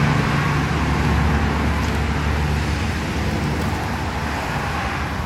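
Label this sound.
traffic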